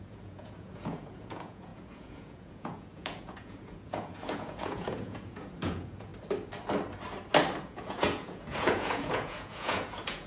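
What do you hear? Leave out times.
Cardboard earbud packaging being handled and opened, with its inner box slid out. A few scattered taps come first.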